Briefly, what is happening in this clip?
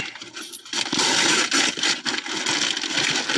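Plastic bag crinkling and rustling in irregular bursts as an item is pulled out of it.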